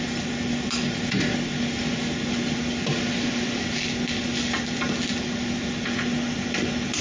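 Scattered clicks and knocks from hands handling the capacitor packs and their cable connectors, loudest about a second in and again near the end, over a steady faint hiss and low hum.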